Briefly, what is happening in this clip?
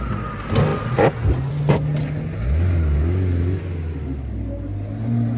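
Off-road vehicle engine revving, its pitch rising and falling.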